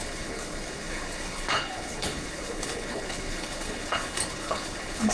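Spiced water at a rolling boil, bubbling steadily in a pan, while wet wheat bran is scraped off a steel plate into it. The spatula scrapes and taps against the plate and pan, with one sharp knock about one and a half seconds in and a few quicker taps near the end.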